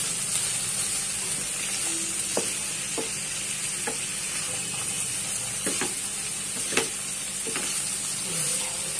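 Potato, cauliflower and tomato bhaji sizzling steadily in a pan as a wooden spatula stirs it. The spatula knocks against the pan in a few short clicks, the loudest about six and a half seconds in.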